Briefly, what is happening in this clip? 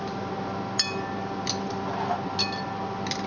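Clam shells and metal tongs clinking against a frying pan and china plate as steamed clams are served, a dozen or so scattered short clinks. Under them runs a steady kitchen machine hum.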